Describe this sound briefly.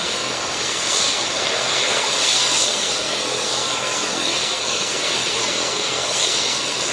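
Rescue helicopter's turbine engine running steadily on the landing pad: a constant rushing noise with a high whine over it.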